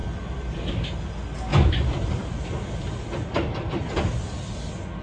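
Hankyu 8300 series electric train standing at a platform, a steady low hum and rumble, with a few short knocks and clicks, the loudest just under two seconds in and two more around three and a half and four seconds.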